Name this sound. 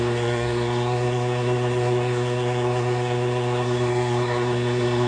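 excavator engine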